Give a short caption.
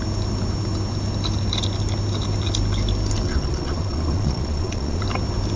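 Red fox eating from a feeding plate.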